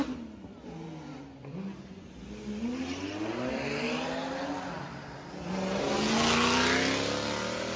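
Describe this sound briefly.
Cars accelerating hard past one after another, their engines revving up and falling back through gear changes, loud.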